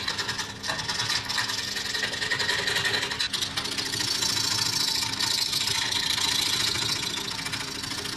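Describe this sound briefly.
A thin metal scraper blade scraping rust and old paint off a rusty steel oven plate in repeated strokes, stripping it down to bare metal.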